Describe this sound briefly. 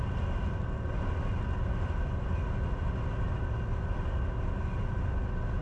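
Semi truck driving: a steady, unchanging low rumble of engine and road noise with a constant whine above it.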